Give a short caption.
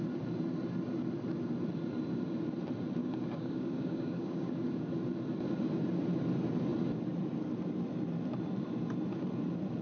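Steady cabin noise inside a Cathay Pacific Boeing 777-200 in flight: a low rumble of its Rolls-Royce Trent turbofans and the airflow over the fuselage, with faint steady whining tones above it.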